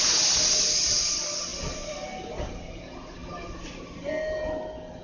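Electric train noise at a station platform: a loud hiss of released air at the start that fades over about two seconds, then a short, steady horn-like tone about four seconds in.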